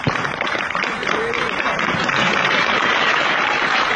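A sharp knock just after the start, then a crowd of spectators clapping and calling out, the applause swelling from about two seconds in.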